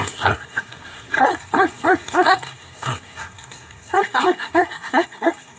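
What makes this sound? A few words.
human voice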